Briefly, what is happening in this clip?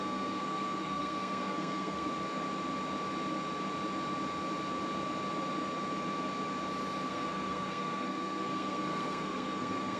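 Steady background drone with a constant high-pitched whine, unchanging throughout.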